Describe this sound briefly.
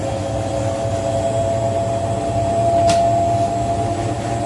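Steady hum of a running machine, such as a kitchen appliance motor.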